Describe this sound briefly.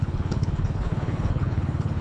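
Motorcycle engine running steadily on the move, with the low rumble of street traffic around it.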